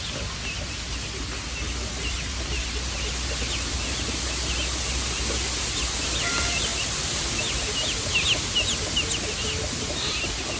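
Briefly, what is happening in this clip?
Chickens and their chicks feeding: soft clucking and a scatter of short, high cheeps.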